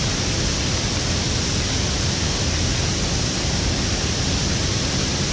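Rushing water of a small waterfall and its stream, a steady, even hiss.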